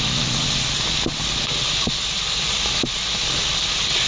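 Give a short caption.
Young potatoes and leeks frying in butter over an open fire, a steady sizzle.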